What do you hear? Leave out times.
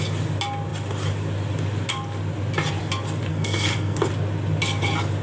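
A metal spatula scraping and clinking against a large metal pot as chopped tomatoes are stirred and sautéed in hot oil, with steady sizzling underneath.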